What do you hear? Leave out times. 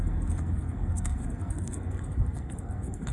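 An orange tabby cat licking paste from a squeeze-tube treat: quick, small, wet clicks and smacks of its tongue and mouth, over a low rumble.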